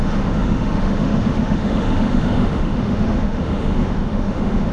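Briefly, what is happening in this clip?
Steady cab noise of a truck at highway speed: a constant engine drone over tyre and road rumble.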